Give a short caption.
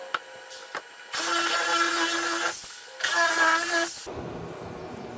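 Plastic pipe fittings handled against a plastic kayak hull: scattered clicks, knocks and scrapes.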